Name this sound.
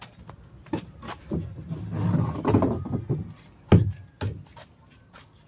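woodworking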